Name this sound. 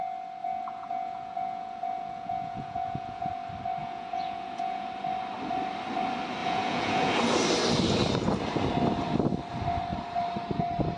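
crossing bell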